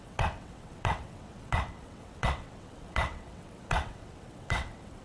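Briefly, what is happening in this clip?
Batoning wood.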